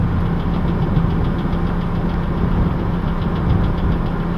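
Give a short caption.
A vehicle engine idling with a steady hum, while wind buffets the microphone in uneven low gusts.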